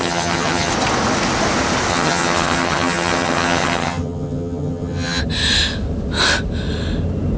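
Busy street noise, then a sudden change about halfway through to the steady low rumble of a car's engine heard from inside the cabin. A few short sounds come over the rumble.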